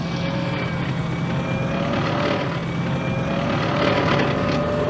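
Amphibious assault vehicle's engine running steadily under load, with a steady whine over it.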